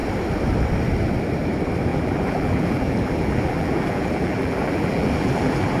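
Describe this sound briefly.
Ocean surf breaking and washing up a sandy beach, with wind on the microphone: a steady rushing noise.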